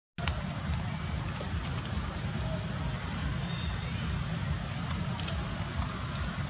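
Forest background: a short, high chirp rising in pitch repeats every second or so over a steady low rumble, with a few light clicks and rustles of dry leaves. The sound drops out for half a second at the start.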